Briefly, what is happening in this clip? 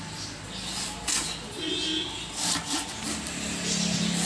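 Kitchen knife slicing through a red onion and striking a wooden chopping board.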